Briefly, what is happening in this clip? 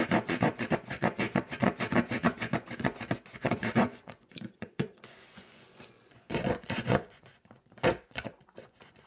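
Victorinox Evolution Grip S17 pocket-knife wood saw cutting into a block of wood with quick back-and-forth strokes, cutting on both push and pull.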